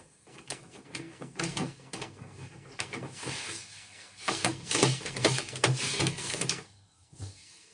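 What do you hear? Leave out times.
Irregular clicks and knocks of a screwdriver and hands working on the plastic housing of a portable embroidery machine during disassembly.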